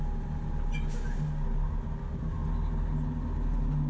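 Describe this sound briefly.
Tow truck's engine running steadily as the truck rolls slowly along the road, with a deep steady hum and rumble.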